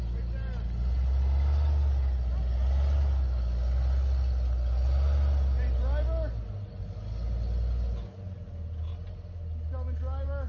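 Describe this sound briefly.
Jeep Cherokee XJ engine working under load as the vehicle crawls up over boulders.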